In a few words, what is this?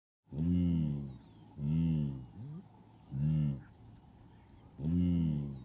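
bear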